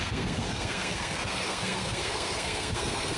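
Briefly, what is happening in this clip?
Water gushing through and over the canal lock gates into the lock chamber, a steady rushing, with wind buffeting the microphone.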